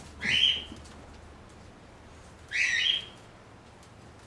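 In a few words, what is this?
puppy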